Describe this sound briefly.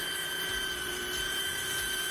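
Xenon HPW410 electric high-pressure washer running, its pump motor giving a steady whine with a regular low pulsing under the hiss of the water jet spraying.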